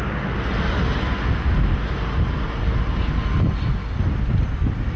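Road traffic on a multi-lane street, vehicles passing with a steady tyre and engine rumble, under wind buffeting the microphone.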